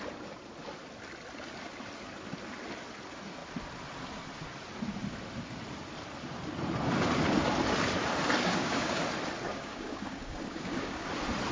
Callelongue, Marseille, France - trou mer
les goudes
cailloux
trou
mer
18 May 2012, ~16:00